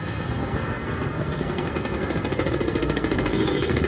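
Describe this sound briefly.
Road traffic with a motor vehicle's engine running close by, growing steadily louder.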